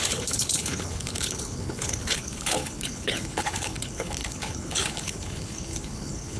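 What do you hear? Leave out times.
Scissors snipping open small plastic Maggi masala seasoning sachets, with crinkling of the wrappers and scattered sharp clicks.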